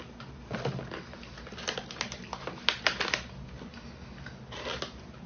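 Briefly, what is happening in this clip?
Plastic snack bag of mixed nuts crinkling in the hands, with irregular crackles, mixed with the crunch of nuts being chewed.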